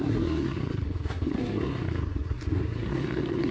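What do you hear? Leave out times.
GPX FSE250E four-stroke dual-sport motorcycle engine running under way, its pitch rising and falling again and again as the throttle is opened and closed, with a few light knocks from the bike.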